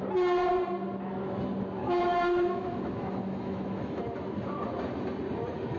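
WAP-7 electric locomotive's air horn sounding two short blasts about a second and a half apart, each about half a second long, over the steady rumble of the train's coaches rolling past.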